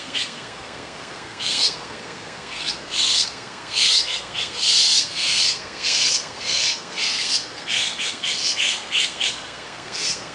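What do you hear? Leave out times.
Azure-winged magpie fledglings begging for food.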